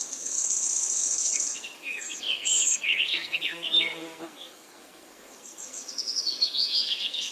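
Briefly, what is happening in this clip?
Birds chirping and singing: many short, quick, rising and falling calls over a steady hiss.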